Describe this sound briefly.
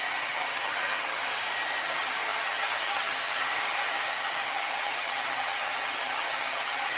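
Hand-held hair dryer running steadily on its warm setting, a continuous rush of air with a faint motor whine, blowing into the open end of a large balloon to fill it with hot air.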